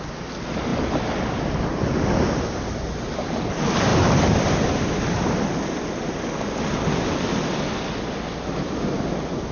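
Small waves washing in the shallow shore break, with wind noise on the microphone. One wash swells louder about halfway through.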